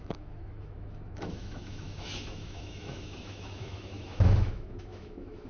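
Train carriage doors. A steady carriage hum runs underneath, and a small click comes just after the start. A powered interior sliding door hisses for about three seconds, then a door closes with a loud thump near the end.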